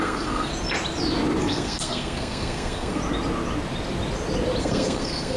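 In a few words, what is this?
birds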